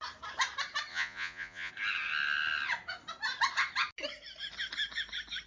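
A person laughing hard in repeated bursts, with a drawn-out high note in the middle. About three and a half seconds in it cuts off sharply, and a quicker, even run of short pulses follows.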